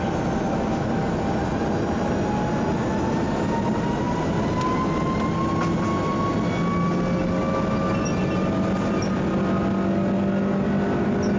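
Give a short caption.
Airbus A330-300's Rolls-Royce Trent 700 turbofan engines heard from inside the cabin while the airliner taxis onto the runway.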